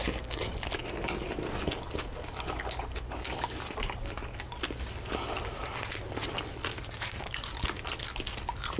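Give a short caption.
Close-miked biting and chewing of a sushi burrito, with irregular wet mouth clicks and smacks and occasional crunches as the nori-wrapped rice and fillings are eaten.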